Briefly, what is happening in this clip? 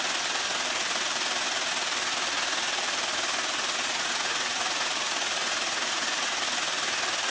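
48-spindle tubular cord braiding machine running: a steady, rapid, dense clatter from its bobbin carriers travelling around the track.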